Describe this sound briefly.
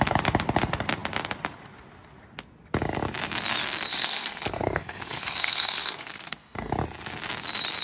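Consumer firework cake firing: a dense, rapid crackle of shots.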